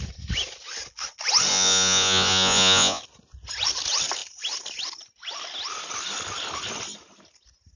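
A 1/16 scale RC truck's 5900kv brushless motor whining in hard throttle bursts as the truck tears through sand, tyres spraying sand. The loudest burst comes about two to three seconds in. The motor sound stops about seven and a half seconds in.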